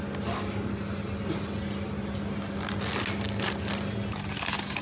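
Plastic fruit tray crinkling and clicking as it is handled and set into a plastic shopping basket, with a few sharp clicks about two and a half seconds in and again near the end, over a steady low hum.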